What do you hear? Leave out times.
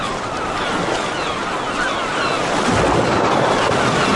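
Sea waves washing on a rocky shore, with many gulls calling over them throughout.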